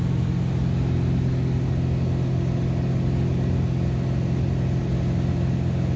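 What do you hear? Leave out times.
Single-engine Cessna's piston engine and propeller droning steadily, heard inside the cabin.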